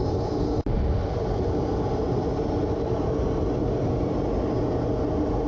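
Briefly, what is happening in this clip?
Jet trainer's turbojet engine and airflow noise heard aboard in flight: a loud, steady rush with a faint high, wavering turbine whine.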